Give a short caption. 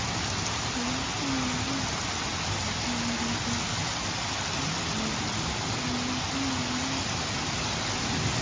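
Steady heavy rain falling.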